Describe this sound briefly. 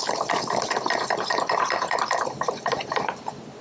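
A small whisk stirring thick chocolate cake batter in a ceramic mug.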